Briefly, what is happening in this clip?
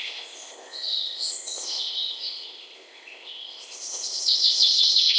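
Magpies chattering.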